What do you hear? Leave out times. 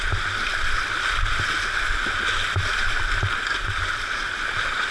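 Whitewater rushing steadily around a kayak running river rapids.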